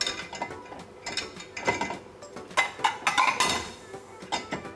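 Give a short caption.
White plates clinking against one another and knocking on the wire lower rack of a dishwasher as they are set upright, one by one, into the rack's slots. A string of short, irregular clinks.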